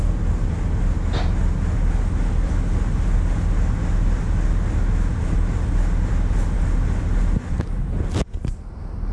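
Cargo ship's diesel engines droning steadily, a deep hum heard from the wheelhouse, with wind rushing on the microphone. A couple of short clicks come about a second in and near the end.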